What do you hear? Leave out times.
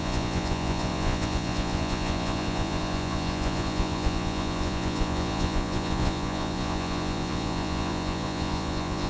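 Saltwater aquarium equipment running: a steady motor hum with bubbling, crackling water.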